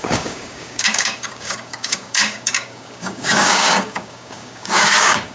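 Metal server chassis being handled as its fan units are worked loose: a few sharp clicks and knocks, then two short scraping slides about a second apart.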